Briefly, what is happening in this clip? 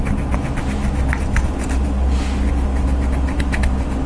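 Pressed eyeshadow powder being scraped and crushed in its palette pans with a plastic stick: irregular scratching and crumbling.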